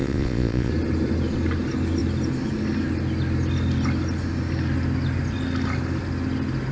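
Low, steady engine drone of a distant boat motor, its pitch shifting about a third of the way in and again near the end, with faint scattered bird chirps above it.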